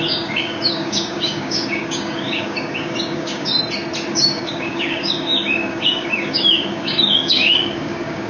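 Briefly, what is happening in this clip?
Female white-eye (pleci) singing in a cage.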